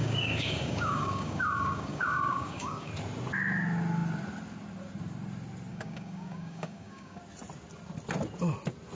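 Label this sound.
bird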